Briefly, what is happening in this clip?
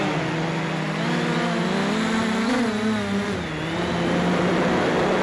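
MJX Bugs 2 quadcopter's brushless motors and propellers, heard through its onboard camera: a steady hum over a haze of air noise.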